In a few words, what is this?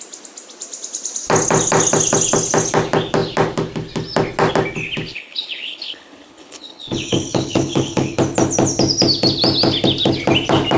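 hammer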